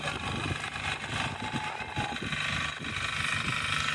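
Small petrol engine of a walk-behind barley reaper running steadily as it is pushed through the crop.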